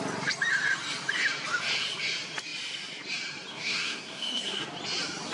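Young long-tailed macaque screaming: repeated harsh, shrill cries with a few short squeaks about half a second in, a distress call as a large adult male chases and lunges at it.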